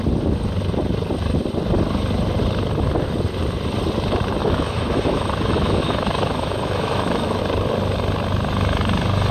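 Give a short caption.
Mi-8AMT helicopter running: rapid rotor chop over the rush of its turbine engines.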